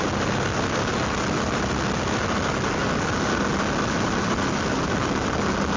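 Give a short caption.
De Havilland Tiger Moth's Gipsy Major four-cylinder engine and propeller running steadily in flight, heard from the open cockpit with the slipstream rushing past.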